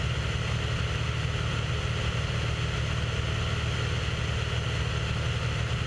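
Aircraft engine and propeller running steadily at cruise, heard from on board as a constant loud drone with no change in pitch.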